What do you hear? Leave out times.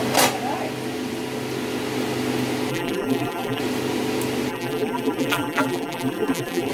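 A steady appliance hum runs throughout.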